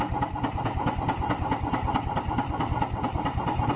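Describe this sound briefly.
Atlas automatic steam engine running at its governed speed, with rapid, steady exhaust beats that come unevenly. The valve timing is off when the engine is on the governor, so it behaves like a single-acting engine instead of a double-acting one.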